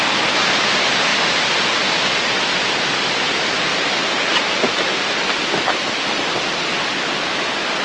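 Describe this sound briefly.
Steady, even rushing outdoor noise.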